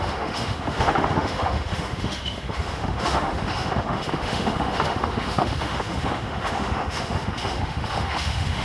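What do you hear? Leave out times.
Freight train of covered hopper wagons rolling past on the track, its wheels clattering over the rails.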